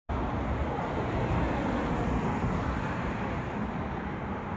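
Steady city street traffic noise: cars running along a wide avenue, a continuous rumble, starting after a split second of silence.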